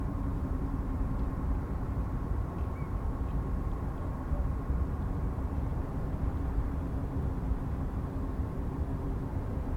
Ulica heroja Jevtiča, Maribor, Slovenia - corners for one minute
one minute for this corner: ulica heroja Jevtiča 4
20 August 2012, ~20:00